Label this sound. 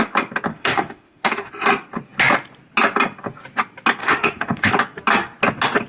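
wrench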